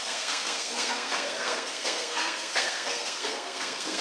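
Steady rushing hiss of churning pool water, with splashing and dripping as a wet dog climbs out of the pool up a ramp.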